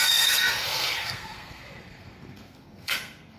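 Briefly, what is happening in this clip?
Compound miter saw crosscutting a laminate flooring plank.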